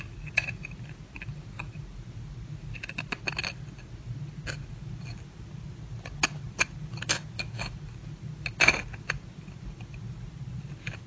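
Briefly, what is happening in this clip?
3D-printed plastic ring with nested inner rings being turned in the hand: irregular plastic-on-plastic clicks and scraping, with a faint squeak in the rubbing, over a steady low hum.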